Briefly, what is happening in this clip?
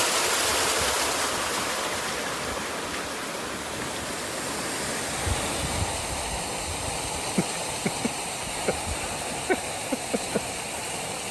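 Waterfall with a good flow of water pouring over a rock lip, a steady rushing hiss.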